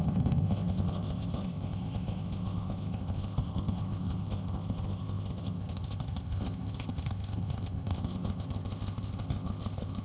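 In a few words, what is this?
race car engine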